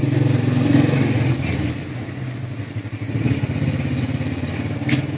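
A faint, steady low motor hum with a few short high clicks or chirps, the sharpest about five seconds in.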